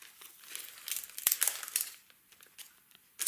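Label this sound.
plastic packaging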